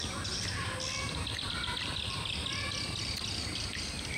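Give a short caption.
Small birds chirping over faint outdoor background noise.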